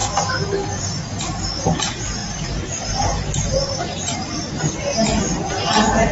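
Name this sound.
clicking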